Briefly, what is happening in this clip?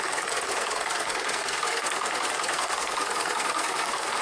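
Vintage grey tractor's engine running steadily, with a fast, even rhythm of firing strokes.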